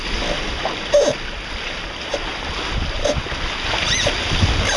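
Wind and choppy water around a small sailboat: waves slapping and splashing against the hull in short bursts about once a second, over a steady low rumble of wind buffeting the microphone.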